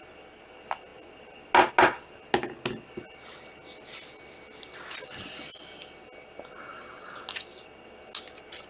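Hands handling a plastic card toploader and a marker on a table: two sharp plastic clicks just under two seconds in, the loudest sounds, then scattered lighter taps and clicks with a soft rustle.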